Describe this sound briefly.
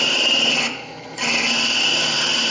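Craftsman half-horsepower drill press running at low speed.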